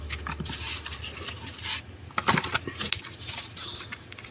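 Scissors snipping and fingers pressing soft corn-starch Pittan-con craft pieces: scattered short scrapes, rubs and crisp snips.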